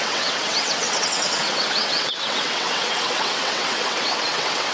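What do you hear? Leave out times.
Shallow rocky stream rushing steadily over stones and small rapids.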